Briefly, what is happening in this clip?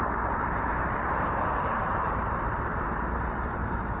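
Street traffic.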